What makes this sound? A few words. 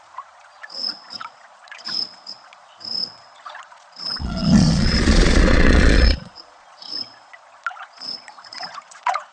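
insects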